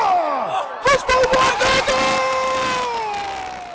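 Stadium crowd cheering and yelling as a cross comes in, led by one long, loud shout that slowly falls in pitch and fades. Sharp claps sound over it in the first couple of seconds.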